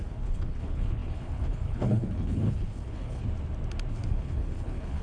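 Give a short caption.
Steady road and engine noise inside a moving car's cabin on a snow-covered road.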